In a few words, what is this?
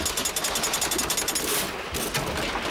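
machine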